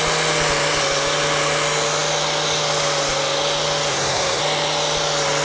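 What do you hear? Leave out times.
Electric angle grinder with a sanding disc working the edge of a tractor flywheel.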